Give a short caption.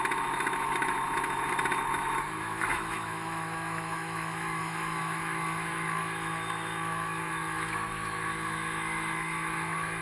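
RC harbour boat's 380-size brushed electric motors running at a steady speed.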